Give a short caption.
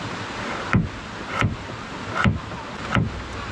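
Kitchen knife chopping vegetables on a wooden cutting board.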